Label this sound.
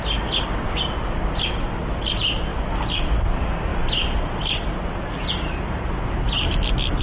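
songbird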